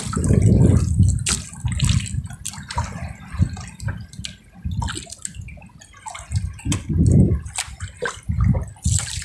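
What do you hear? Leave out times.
Sea water sloshing and lapping against the side of a small boat, swelling and easing unevenly, with scattered small splashes and drips.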